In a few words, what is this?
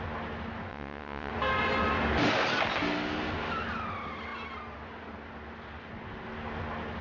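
car crash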